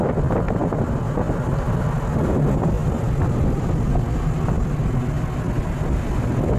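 Wind buffeting the microphone over the rush of the sea and a ship's wake as the ship moves through the water: a steady low rumble with irregular brief surges.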